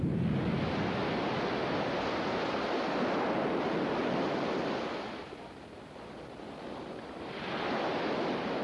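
Surf breaking and washing where lava flows into the sea: a dense rushing noise in two long surges, with a brief lull about five and a half seconds in.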